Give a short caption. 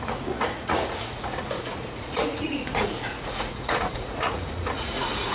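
Metal spoon scraping and knocking against a wok while fried rice is stirred.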